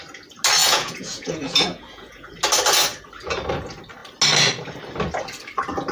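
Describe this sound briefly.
Boiled pasta being drained at a kitchen sink: a metal saucepan and sieve knocking and clattering, with water pouring through the sieve in a couple of longer stretches.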